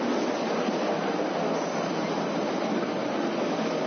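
Moscow metro train running at speed through a tunnel, heard from inside the carriage: a steady, loud rush of wheel and running noise.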